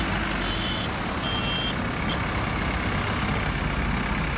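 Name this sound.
forklift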